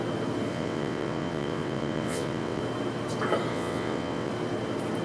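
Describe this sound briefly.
Steady room hum with a faint high whine running through it, and a few faint short clicks scattered through it while a man drinks from an energy-drink can.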